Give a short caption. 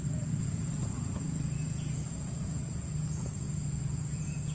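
A steady, high-pitched insect drone over a low background rumble.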